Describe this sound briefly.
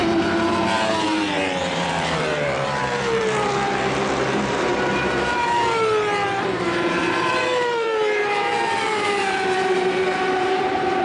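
Sport motorcycles running hard down a racetrack straight, passing one after another with several engines heard at once; each engine note falls in pitch as the bike goes by.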